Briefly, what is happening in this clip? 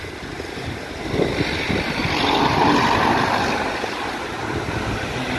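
Wind buffeting the microphone, with road traffic passing.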